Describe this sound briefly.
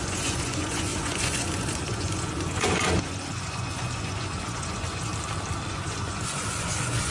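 Food frying in a pan with a steady low sizzle.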